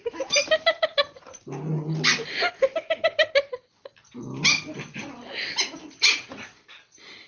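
Pomeranian puppy and Japanese Spitz play-fighting: high-pitched yips, low growls and sharp barks, dying away about six and a half seconds in.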